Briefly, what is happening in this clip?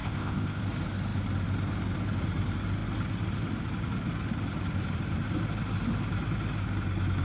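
Diesel engine of a Cat 320D excavator working close by while loading a dump truck, with a few knocks.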